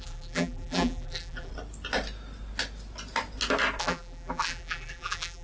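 A small screwdriver and the white plastic case of a plug-in ultrasonic insect repeller being handled on a wooden bench as the case is unscrewed and opened: irregular light clicks and knocks of plastic and metal, several a second at times.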